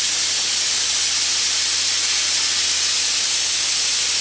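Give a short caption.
Abrasive media blasting nozzle stripping paint from a car body panel: a steady, loud hiss of compressed air and grit.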